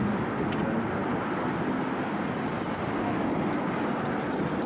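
Tram running along its tracks, heard from on board: a steady rumble of wheels and motor with road traffic passing alongside, and short high clicks and a brief high squeal in the second half.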